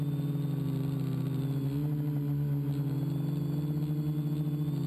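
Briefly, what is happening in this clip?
Multicopter's brushless electric motors and propellers whining loudly and steadily, heard close up from a camera mounted on the craft.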